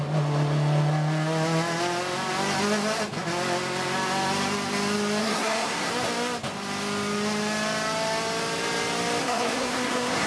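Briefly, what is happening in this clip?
Mitsubishi Lancer Evolution time-attack car's turbocharged four-cylinder engine heard from inside the cabin at full race pace, its pitch climbing and dropping back sharply at each upshift, with stretches of lower, steadier revs through the corners.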